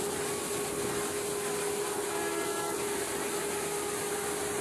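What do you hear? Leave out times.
Fire trucks rolling slowly past.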